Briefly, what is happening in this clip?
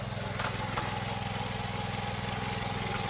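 Small walk-behind power tiller's engine running steadily just after being started.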